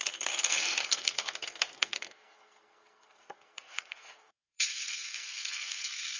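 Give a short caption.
Coffee beans rattling into the metal bowl of a Black+Decker SmartGrind blade grinder.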